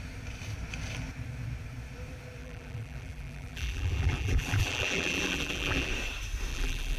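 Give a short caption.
Wind and movement noise on an action camera's microphone during snowboarding: a steady low rumble.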